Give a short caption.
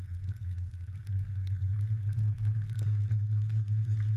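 Skis sliding and carving over snow in a steady hiss, under a heavy low rumble of wind on the pole-mounted camera's microphone.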